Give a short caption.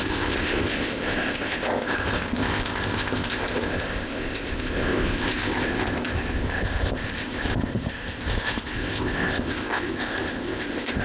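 Mountain bike descending a leaf-covered dirt trail at speed: wind rushing over the handlebar-mounted microphone and tyres rolling over leaves and dirt, with frequent sharp knocks and rattles from the bike on the rough ground. A faint steady whine runs underneath.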